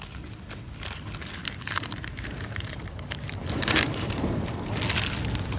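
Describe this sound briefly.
A long-tailed macaque handling a plastic snack packet, the packet crinkling and crackling in sharp, irregular bursts as the monkey pulls at it and eats.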